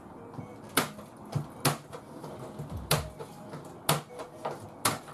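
Sharp single cracks of nails being driven into a wooden board, six of them spaced about a second apart, one weaker than the rest.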